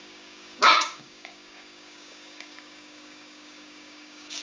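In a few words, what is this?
dog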